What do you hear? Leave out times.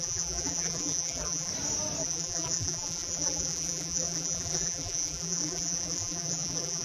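A steady, high-pitched chorus of insects.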